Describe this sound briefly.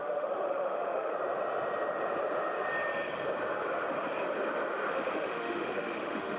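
Electric tram passing close by.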